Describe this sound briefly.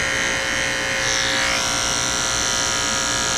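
Electric grooming clippers running steadily with a constant buzzing hum, working the fur around a dog's eyes to shave off crusted eye discharge.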